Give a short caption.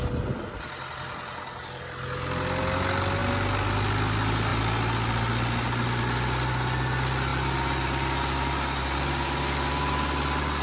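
Tractor engine running while driving.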